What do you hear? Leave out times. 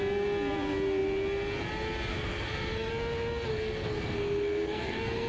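Racing sportbike engine heard from on board at high revs, with wind rush over the microphone.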